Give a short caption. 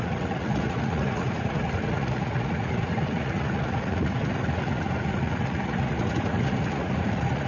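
Steady engine and road rumble heard from inside a moving vehicle.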